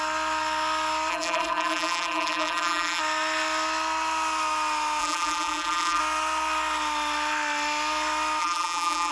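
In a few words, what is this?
sander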